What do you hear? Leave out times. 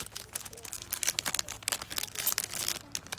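Foil-lined trading-card pack wrapper being torn open and crinkled by hand.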